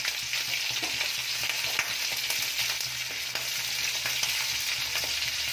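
Hot oil in a kadai sizzling steadily under pieces of tomato and brinjal, an even frying hiss with a few faint crackles.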